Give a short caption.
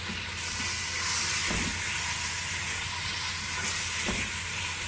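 Diced boneless chicken frying in oil in a pot, with a steady sizzle. A slotted spatula stirring the pieces knocks and scrapes against the pot now and then.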